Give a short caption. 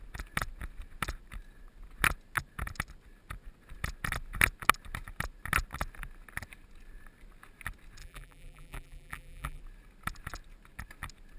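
Mountain bike ridden over rough ground, its parts rattling in a dense run of irregular clicks and knocks over a low rumble.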